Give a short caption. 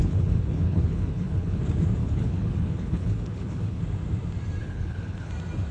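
Steady low engine and road rumble inside a moving car's cabin.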